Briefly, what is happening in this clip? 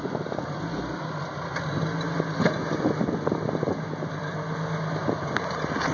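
Jeep Cherokee XJ's engine running at low revs as it crawls over boulders, with scattered clicks and knocks of the tyres and underbody working over rock. It grows steadily louder as the Jeep comes closer.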